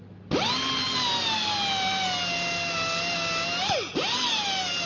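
Hand-held power tool spinning a yellow 3M Roloc Bristle disc against a car's wheel-arch panel, scrubbing off paint and rust down to bare metal. The tool starts about half a second in and whines up to speed over a scratchy hiss, the pitch sagging a little under load. About four seconds in it briefly slows and spins back up.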